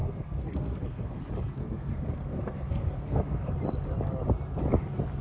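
Wind buffeting the microphone over the steady low rumble of a tour boat cruising on open water; the sound gets gustier and louder near the end.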